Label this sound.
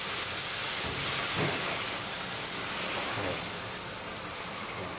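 sizzling sauce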